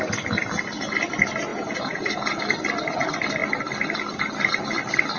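Pressure cooker on a gas burner, water boiling inside it under pressure: a steady bubbling hiss as steam and water leak out around the balloon and tube fixed over its whistle vent.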